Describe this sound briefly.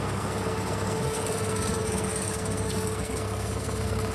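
1992 Ford 6640SLE PowerStar tractor's four-cylinder diesel engine running at a steady idle. Its speed shifts slightly a few times, dipping and rising in small steps.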